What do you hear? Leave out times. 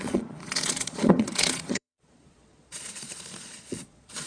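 Hands pressing and squeezing slime, making dense crackling and crinkling with many sharp clicks.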